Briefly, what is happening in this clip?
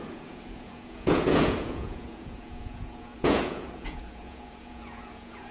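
Fireworks and firecrackers going off at a distance.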